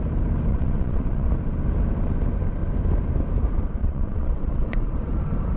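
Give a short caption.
Honda Rebel 1100's parallel-twin engine running steadily under a rider.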